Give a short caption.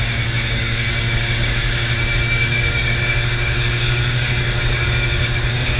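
Quad bike (ATV) engine running steadily as it rides along a road.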